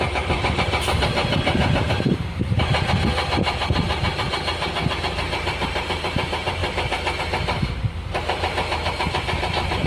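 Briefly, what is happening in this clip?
Diesel dump truck engine running steadily as the truck pulls away across the dirt.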